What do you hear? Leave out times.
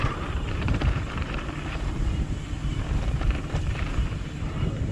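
Wind rushing over the microphone with a steady rattle, as of a mountain bike rolling fast over rough trail.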